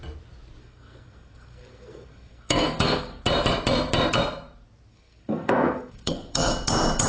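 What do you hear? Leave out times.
A hammer rapidly tapping steel parts on an anvil, in runs of quick strikes with a metallic ring.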